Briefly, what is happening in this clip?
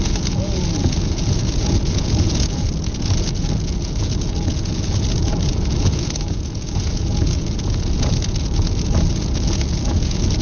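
Car driving through rain, heard from inside the cabin: steady road and tyre noise with raindrops ticking on the windshield.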